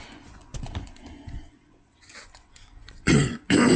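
A man coughing twice near the end, two short loud coughs, after a few light clicks and knocks of handling.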